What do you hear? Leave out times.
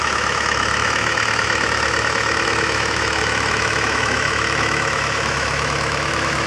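Single-drum road roller's diesel engine running steadily at idle.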